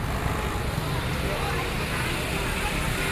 Zhongzheng St., 羅東鎮集祥里 - the traditional market
Walking through the traditional market, Traffic Sound
Sony PCM D50+ Soundman OKM II
Yilan County, Taiwan